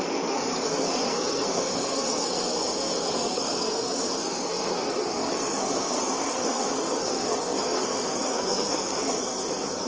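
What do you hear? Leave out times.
Butane gas torch flame burning steadily with an even hiss, its flame played on the burnt remains of an aluminium drink can.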